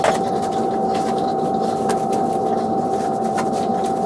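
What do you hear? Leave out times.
Hands in rubber gloves cleaning a porcelain pedestal sink with a cloth, over a steady hum with a high whine.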